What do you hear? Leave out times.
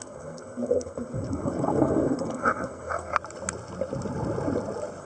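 Scuba diver's exhaled bubbles rising from the regulator, heard underwater through the camera housing as bubbling, gurgling bursts.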